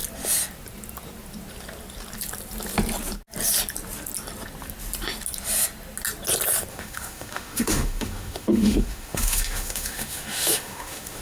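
Close-miked chewing and wet mouth sounds of a person eating soft Indian food: kadhi pakora and naan. Irregular smacks and clicks run throughout, and the loudest smacks come near the end.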